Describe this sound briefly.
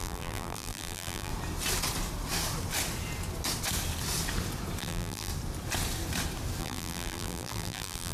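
Hand tools chopping into bush during land clearing.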